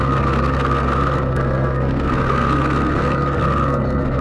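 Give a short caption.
Motorcycle engine running steadily at road speed, heard loud and close from on board the bike.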